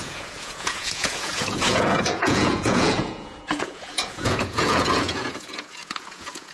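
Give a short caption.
Roof tiles being handled in and around a plastic trailer box: irregular scraping and rattling, with sharp single clacks and knocks in between.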